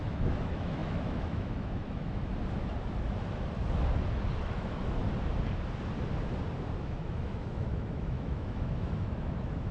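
Heavy surf breaking against a rocky shore, mixed with strong wind buffeting the microphone. It is a steady wash of noise, deepest at the low end, swelling briefly about half a second in and again around three and a half to five and a half seconds in.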